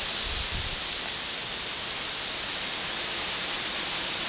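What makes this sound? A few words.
microphone hiss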